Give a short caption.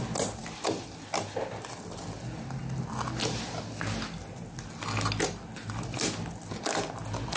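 Sticky, wet slime packed with colourful confetti-like slices being squeezed and poked by hand, giving many short sharp pops and clicks.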